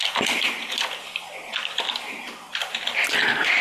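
Typing on a computer keyboard: a quick, irregular run of faint keystrokes as a short word is typed.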